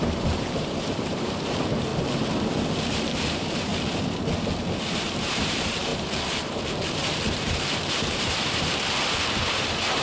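Heavy rain drumming on a moving vehicle's windshield and roof, heard from inside the cabin as a steady dense patter with road noise underneath.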